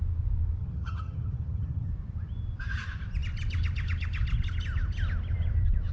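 A bird calling: a short call about half a second in, then a fast run of rapid chirps from about two and a half seconds in that tails off into fainter calls, over a steady low rumble.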